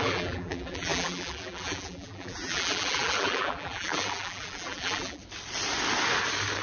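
A soapy sponge squeezed and kneaded by gloved hands in a tub of thick suds: about five wet squelching, crackling swells of foam and water, with a short sharp click about three and a half seconds in.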